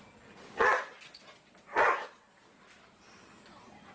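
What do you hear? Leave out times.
Dog barking.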